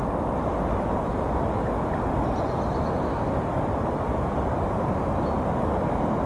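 Shallow stream running over stones: a steady rushing of water.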